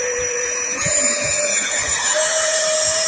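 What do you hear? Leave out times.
Electric ducted fan of a 3D-printed RC Albatross jet spooling up with a high whine that steps up in pitch several times as the throttle is advanced, while the model starts its takeoff roll.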